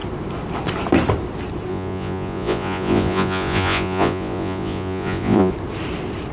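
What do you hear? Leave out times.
A Scottish Fold kitten at play: scattered taps, scuffs and rustles as it paws at and tumbles around a cardboard box, a play tunnel and a hanging ball toy.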